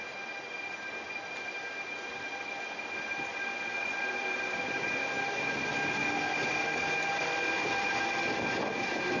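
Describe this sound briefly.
Trenitalia E464 electric locomotive pulling away from a stop with a passenger train, its traction equipment giving steady high whining tones and a rising motor whine as it accelerates.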